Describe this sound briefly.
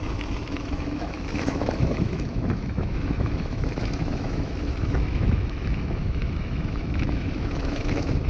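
Mountain bike riding fast down a loose gravel track: wind rushing over the microphone, tyres crunching over the gravel, and many small knocks and rattles from the bike.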